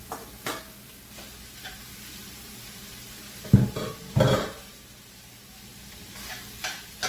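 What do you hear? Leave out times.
Minced beef sizzling as it hits a hot stainless steel frying pan and is stirred, with metal spoon and bowl clinking and scraping against the pan.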